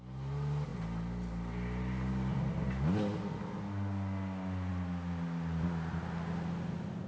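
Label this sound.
car engine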